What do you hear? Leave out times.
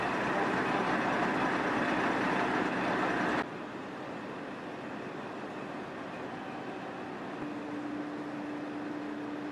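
Onboard running sound of a KiHa 40 diesel railcar with its original DMF15HSA engine: engine drone and wheel-on-rail noise.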